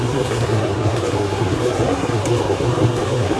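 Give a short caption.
Tamahagane-steel straight razor being honed in circles on a wet Hatahoshi stone under slurry.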